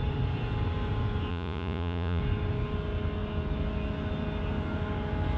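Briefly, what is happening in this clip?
Large ship's diesel engines and onboard machinery running steadily: a low rumble with several steady humming tones over it.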